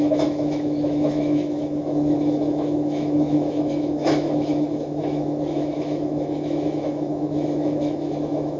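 Steady low machine hum with a higher tone above it, in a quiet room, with a few faint clicks and one sharper click about four seconds in.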